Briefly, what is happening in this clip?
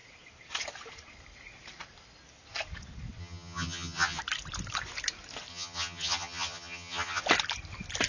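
Hands sloshing and rubbing raw pork pieces in a stainless-steel bowl of water.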